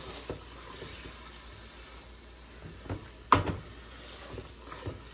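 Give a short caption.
Chicken keema frying in a large metal pot with a steady sizzle, stirred with a wooden spoon that scrapes and knocks against the pot.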